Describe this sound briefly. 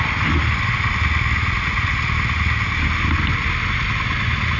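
Steady road and wind noise from a moving vehicle, with a constant low rumble.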